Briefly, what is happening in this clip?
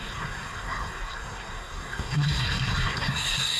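Scuba diver breathing underwater through a regulator, heard through a camera's underwater housing.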